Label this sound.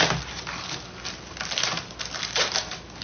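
packaging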